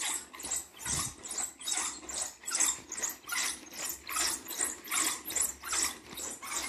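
Wooden foot-massage roller clattering as both feet roll it back and forth: its wooden rollers rattle in a steady rhythm, about two clatters a second, a sound its user calls too much loud.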